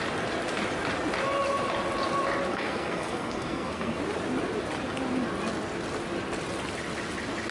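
Ballpark crowd murmuring steadily with scattered voices, waiting on the first pitch. A single sharp crack comes near the end.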